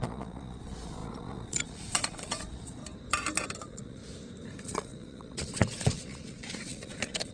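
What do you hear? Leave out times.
Camp cooking gear and food packets being handled.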